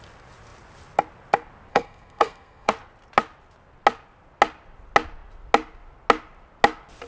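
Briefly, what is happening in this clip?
Sapling legs being knocked into holes in a log sawhorse.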